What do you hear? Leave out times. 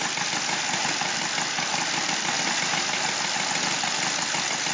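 Saito FG-57 twin-cylinder four-stroke gasoline model-aircraft engine running steadily.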